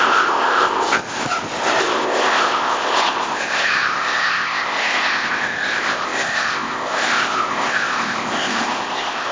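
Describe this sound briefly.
Freight train hauled by a DB Class 152 electric locomotive passing close by: a steady rumble and clatter of wagon wheels over the rail joints, with a wavering high squeal from the wheels coming and going.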